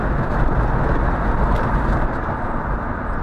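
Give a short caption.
A car driving on a freeway, heard from inside the car: steady, muffled road and engine noise.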